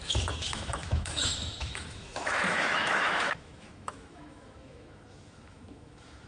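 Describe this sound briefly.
Table tennis rally.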